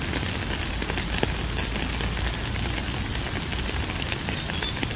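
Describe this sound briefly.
Steady rain falling into a puddle on a gravel path: an even hiss with scattered drop splashes and taps. It opens with a single sharp click.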